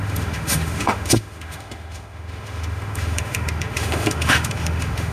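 Puppies moving about on a wooden deck: light pattering and ticking, with a couple of sharp knocks about half a second in and another near the end, over a low steady rumble.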